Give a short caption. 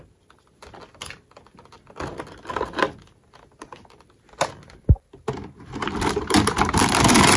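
Small plastic toy pieces clicking and tapping as they are handled.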